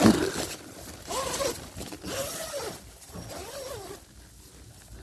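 Nylon tent-door zipper being pulled along its track in several short strokes: a loud first pull at the start, then three shorter pulls, each rising and falling in pitch.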